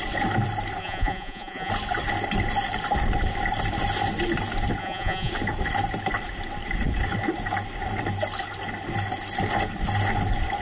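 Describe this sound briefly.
Water rushing and splashing along the hull of a small SCAMP sailboat under sail, with wind gusting on the microphone.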